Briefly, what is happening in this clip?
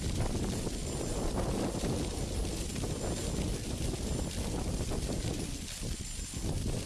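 A man talking, his voice muffled and partly buried under heavy wind rumble on the microphone.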